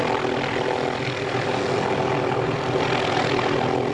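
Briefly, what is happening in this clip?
Helicopter hovering, its rotor and engine running with a steady, unbroken hum of several tones over a rushing noise.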